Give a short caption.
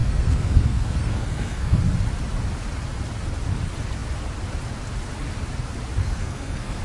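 Thunderstorm.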